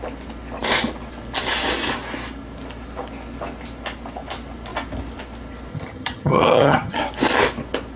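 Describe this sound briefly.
Slurping and chewing of jjapaghetti (black-bean-sauce instant noodles) in short bursts.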